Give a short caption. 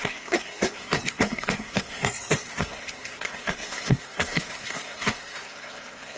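Wooden fence stakes being struck with a hand tool.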